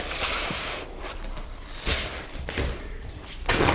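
Paper rustling as the pages of a large glossy hardback book are handled, with a louder rustle near the end as a page is turned.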